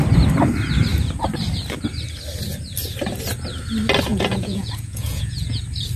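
Birds chirping over and over, quick short falling peeps, over a low background rumble, with a few sharp knocks.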